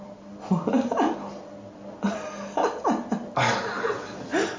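Stifled laughter from a man and a woman, in a string of short breathy bursts that fall in pitch.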